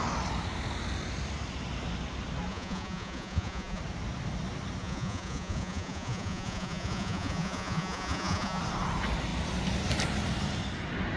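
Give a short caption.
City street traffic: cars passing one after another, their engine and tyre noise swelling and fading with each pass.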